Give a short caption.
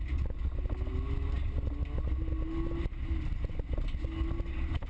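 Race car's engine heard from inside the cabin while racing on a dirt track, its note repeatedly climbing and dropping as the driver accelerates, lifts and shifts gears, over a heavy low rumble. Frequent short knocks and rattles from the car as it runs over the rough surface.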